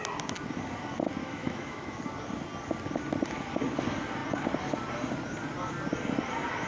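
Steady hum of a large hardware store's interior, with scattered light clicks and knocks throughout, and one spoken word near the end.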